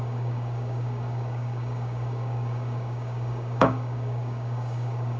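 Steady low hum, with one sharp knock of a drinking glass being set down on a wooden table about three and a half seconds in, and a smaller short click near the end.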